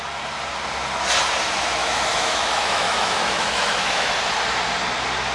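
Car tyres hissing on a wet road as traffic passes, a steady wet-road rush that swells about a second in, with a short sharp burst at that point.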